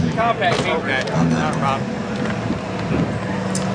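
A wrecked demolition derby minivan's engine running, with indistinct voices over it in the first second or so.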